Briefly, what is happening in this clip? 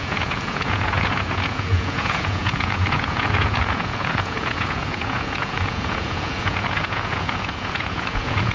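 Wind rushing over the microphone and tyres hissing on a wet road from a Yamaha motorcycle cruising at speed, its engine running steadily underneath, with a few brief knocks.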